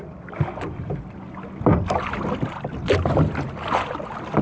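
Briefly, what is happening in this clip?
Small outrigger canoe rocking at sea: water sloshing against the hull and wind on the microphone, with scattered knocks and thumps against the boat as a caught fish is handled in the hull.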